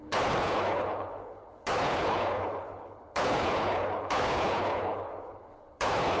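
Springfield Armory XD-E 3.3 9mm handgun firing six shots in slow, steady succession, one every second or so. Each shot is followed by a long echo off the walls of an indoor range.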